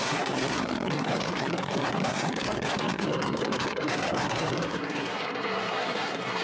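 Strong wind buffeting the phone's microphone, a loud, dense rush. It picks up suddenly just after the start and eases a little about four and a half seconds in.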